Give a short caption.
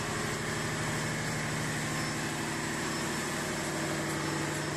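Steady, loud drone of a ship's engine-room machinery running, with a constant low hum and no change throughout.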